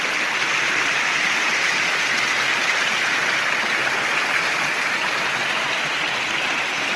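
Shallow, fast-flowing rocky river running over and between stones: a steady, even rush of water.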